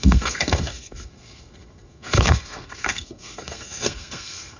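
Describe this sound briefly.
Thick printed cards being handled and gone through one by one: irregular rustling and sliding of card, with a few sharper knocks.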